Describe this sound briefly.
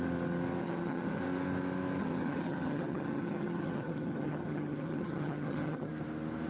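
A Ski-Doo snowmobile engine runs steadily while riding, its pitch wavering a little.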